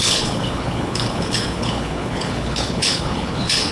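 Irregular sharp metallic clicks and clinks, about seven over a few seconds, of hand tools and loose parts being worked on a partly stripped 5.3-litre LS V8 engine.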